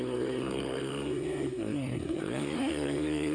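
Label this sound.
ATV engine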